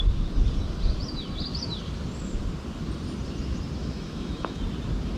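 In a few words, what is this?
wind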